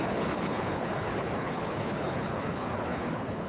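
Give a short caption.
Jet airliner's engines passing.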